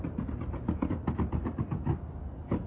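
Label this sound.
fireworks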